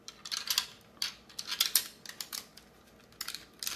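Irregular small clicks and light knocks of hard 3D-printed plastic clock parts being handled and pushed together: a winding part being fitted into a toothed barrel gear.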